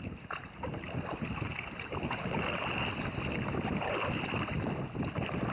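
Kayak paddle strokes dipping and splashing in calm canal water, with water dripping off the paddle blades. Wind noise on the microphone sits under the splashing.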